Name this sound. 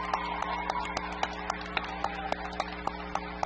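applause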